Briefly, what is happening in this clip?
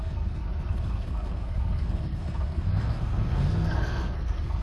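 Pickup truck engine running at low speed over a rough trail, heard from the truck's bed.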